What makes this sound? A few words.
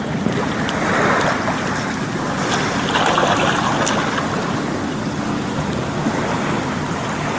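water lapping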